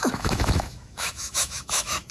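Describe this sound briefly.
A Shih Tzu whining and panting to beg for treats.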